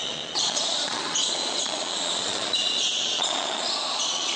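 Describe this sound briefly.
Padel rally: a ball struck back and forth by solid padel paddles and bouncing off the court and walls, a series of sharp knocks.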